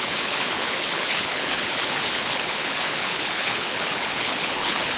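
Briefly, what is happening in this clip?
Shallow mountain river rushing over rocks: a steady splashing of fast-flowing water.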